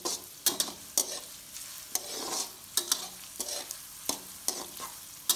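A metal spatula scraping and clanking irregularly against a metal wok, stirring sliced onions, chillies and curry leaves frying in hot oil, with a steady sizzle underneath. The onions are being sautéed until light brown.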